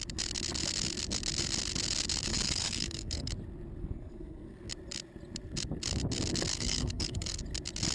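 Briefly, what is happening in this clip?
Bicycle riding on a paved trail: wind buffeting the microphone over the rolling hiss of the tyres, with frequent short clicks and rattles as the bike goes over bumps.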